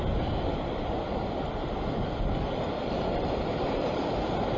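Sea washing over a flat rock ledge at the water's edge, with wind buffeting the microphone: a steady low rush without breaks.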